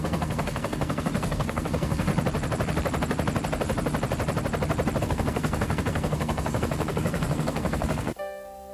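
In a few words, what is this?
noise soundtrack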